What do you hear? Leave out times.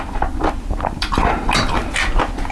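A man chewing food with chopsticks at hand, many short irregular crunching bites in quick succession.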